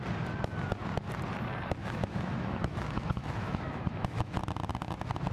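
Aerial fireworks finale: many shells launching and bursting in quick, overlapping succession, a dense run of bangs and crackles with no break.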